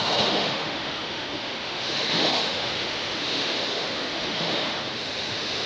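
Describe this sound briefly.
Small Black Sea waves breaking and washing up a shallow shore.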